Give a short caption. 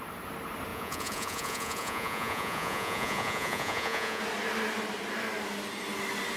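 A train running past with a steady rumble and a faint hum.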